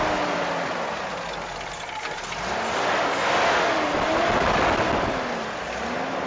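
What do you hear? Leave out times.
A 1974 Toyota FJ40 Land Cruiser's inline-six petrol engine being revved in several throttle blips, its pitch rising and falling with each one.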